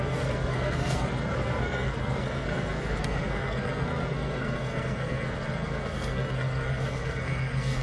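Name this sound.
model train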